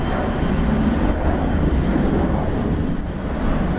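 Jet airliner engines, a loud, steady, deep rumble.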